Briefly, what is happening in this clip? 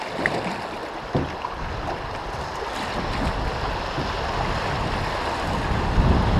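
Shallow river water rushing over riffles around a moving canoe, with wind on the microphone and a few light paddle knocks against the hull.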